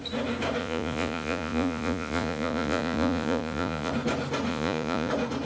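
Flush trim saw cutting plywood at the corner of a boat's seat panel: quick rasping strokes, several a second, over a steady low hum.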